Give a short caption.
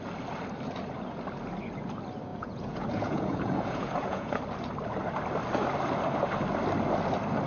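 Lake water sloshing and splashing around wading Sri Lankan elephants as they push against each other, with wind rumbling on the microphone.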